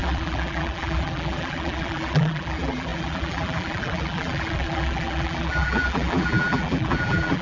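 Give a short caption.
Komatsu PC78US-8 excavator's diesel engine running under load while its hydraulics work the boom, arm and swing, the pitch of the hydraulic whine changing with each movement.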